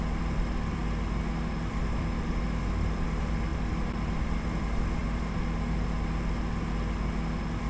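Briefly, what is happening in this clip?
A steady low drone, mixed with a hiss-like noise, that does not change at all.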